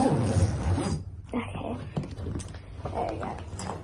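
A suitcase zip being pulled closed: a run of small rapid clicks lasting about two seconds, starting after a few spoken words.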